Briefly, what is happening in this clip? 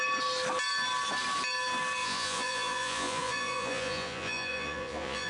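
Steam train arriving: hissing steam under a steady, shrill sound of several tones held together.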